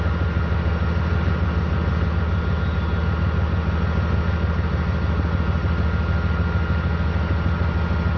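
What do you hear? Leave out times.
Norfolk Southern diesel-electric locomotives' engines running steadily at low speed as they start the train moving: a constant low drone with a thin steady whine above it.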